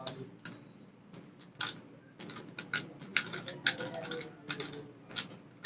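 Plastic MoFang JiaoShi MF3RS stickerless 3x3 speedcube being turned fast in a speed solve: quick, irregular clicking and clacking of the layers in flurries, densest in the middle, with short pauses between bursts of turns.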